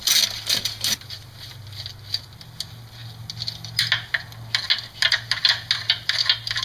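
Small hand ratchet clicking and metal tapping as the 10 mm fuel-rail bolts are backed out on a 4.7 L V8: a few clicks at first, then a quick run of sharp clicks over the second half, over a steady low hum.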